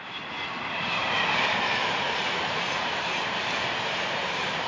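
Rushing noise of a passing vehicle, swelling over the first second and a half and then holding steady.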